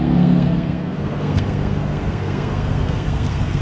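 A motor's steady low drone, strongest in the first second or so and then fading, over a constant background hiss; one small click about one and a half seconds in.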